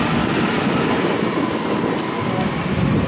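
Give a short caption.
A vehicle engine running nearby.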